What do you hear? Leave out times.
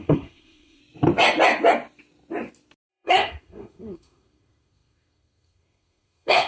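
Dog barking in bunches of loud barks with short pauses between.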